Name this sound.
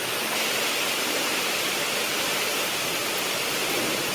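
rain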